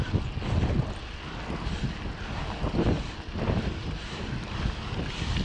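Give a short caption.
Wind rumbling on the microphone of a camera riding on a mountain bike, with uneven knocks and rattles from the bike over rough trail ground.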